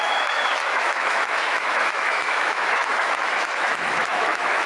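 Audience clapping, dense and steady, that cuts off abruptly near the end.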